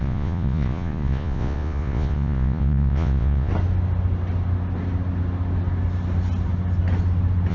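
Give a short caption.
Amtrak Northeast Regional passenger cars rolling past at gathering speed, with a steady low hum and the wheels clicking sharply over the rails again and again.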